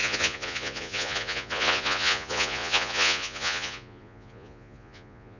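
Butcher paper and a laminating pouch rustling and crinkling as they are lifted off a heat press and handled, stopping about four seconds in.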